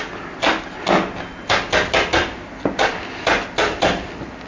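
Chef's knife slicing through kaffir lime leaves on a plastic cutting board: about fourteen short, sharp knocks of the blade on the board at an uneven pace, roughly three a second.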